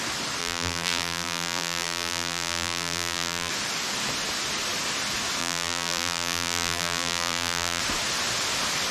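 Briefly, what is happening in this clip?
Waterfall rushing steadily: a constant, even wash of falling water.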